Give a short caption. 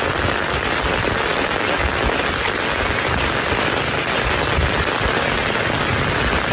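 Heavy rain falling steadily, an even wash of noise, with irregular low thuds underneath.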